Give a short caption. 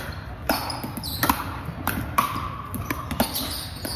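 Pickleball doubles rally.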